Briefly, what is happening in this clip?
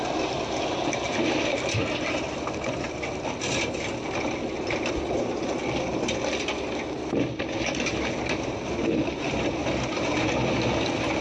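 Wrecked box truck dragged across concrete by a tow truck's winch cable: continuous scraping and crunching of metal and debris, with scattered sharp cracks and knocks as the wreck shifts.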